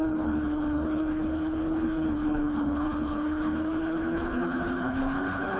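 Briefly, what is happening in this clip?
Honda CBR600RR inline-four race engine heard from on board, held at high revs on steady throttle through a long corner. Its pitch sags slightly.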